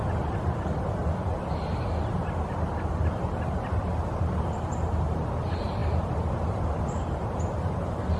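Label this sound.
bird calls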